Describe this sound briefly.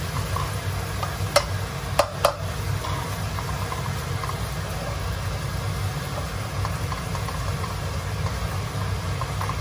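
A spatula scraping and tapping in a wok while salted egg yolk is mashed into a bubbling cream sauce.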